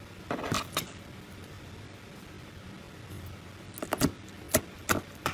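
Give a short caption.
Glossy slime being pressed and squished by fingers: irregular sharp sticky clicks and pops, with a couple of short crackly stretches.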